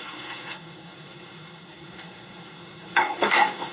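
Wooden spoon stirring sauce in a stainless steel saucepan: after a quiet stretch, the spoon knocks and scrapes against the pan a few times, sharply, about three seconds in.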